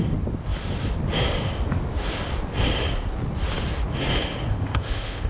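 A hiker's breathing close to the microphone while walking uphill: a hissy breath in and out about every second. Wind rumbles on the microphone underneath.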